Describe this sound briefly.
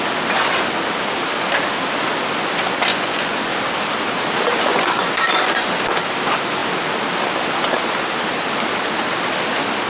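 Steady rush of a river under scattered knocks and clinks of camping gear being handled and set down on a folding table.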